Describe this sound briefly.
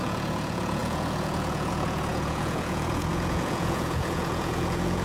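JCB 3DX backhoe loader's four-cylinder diesel engine working under load as the front bucket pushes and levels soil.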